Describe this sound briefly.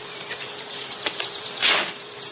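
Birds chirping with a few sharp clicks.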